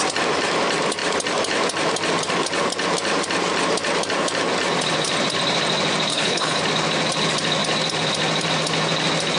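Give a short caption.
A Deutz stationary engine running at low speed and belt-driving a generator, with a steady, fast, even clatter of knocks.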